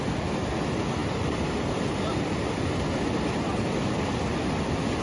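Mountain river rushing steadily.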